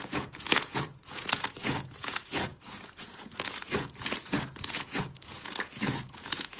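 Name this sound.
slime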